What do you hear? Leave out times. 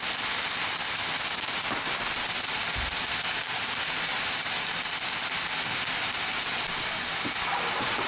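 Pancetta strips sizzling steadily as they fry in their rendered fat in a skillet, with a few scattered clicks.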